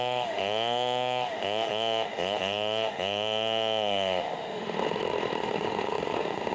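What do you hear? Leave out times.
Stihl 070 two-stroke chainsaw cutting timber into planks.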